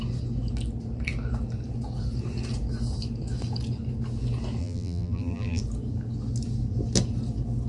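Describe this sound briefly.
A person chewing and biting a mouthful of cooked okra and curry, with scattered sharp clicks of a metal fork against a plate, over a steady low hum.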